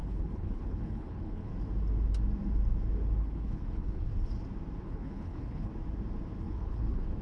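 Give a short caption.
Steady low rumble of a car driving at highway speed, heard from inside the cabin: engine and tyre noise, with a few faint ticks.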